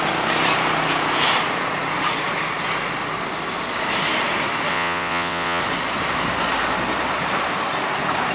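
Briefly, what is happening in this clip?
Road traffic at a railway level crossing.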